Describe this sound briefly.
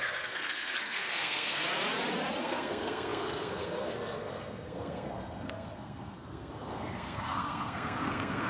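Airplane passing low overhead near the runway end.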